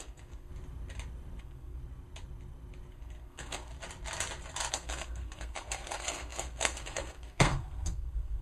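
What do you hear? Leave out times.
Plastic 3x3 Rubik's cube being turned during a blindfolded solve.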